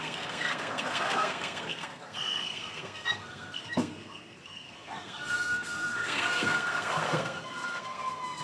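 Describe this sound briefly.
Fanps hopper wagons of a stone train rolling past at close range: the wheels squeal against the rails.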